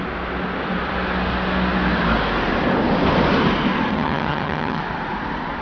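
Road traffic: a passing vehicle's tyre and engine noise swelling to a peak about three and a half seconds in, then slowly fading.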